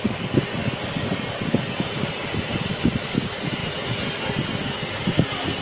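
Wind buffeting the microphone: a low, irregular rumble with frequent soft thumps over a steady background hiss.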